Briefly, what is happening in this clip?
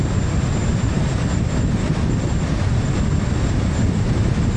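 Steady wind buffeting and road rumble from a moving car, picked up by an action camera mounted on its outside, loudest in the low rumble.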